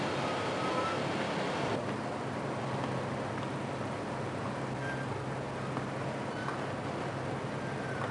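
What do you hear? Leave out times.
Steady industrial-plant machinery noise, a dense even din.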